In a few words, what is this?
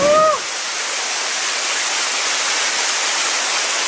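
waterfall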